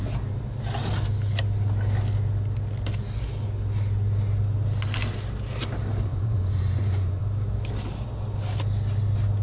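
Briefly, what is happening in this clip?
Plastic sports-drink bottles being handled and set onto a metal store shelf, a string of short clacks and rustles.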